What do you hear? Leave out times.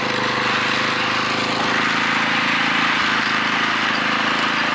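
John Deere walk-behind snowblower's small gasoline engine running steadily under load, with the auger and impeller churning and throwing heavy wet snow.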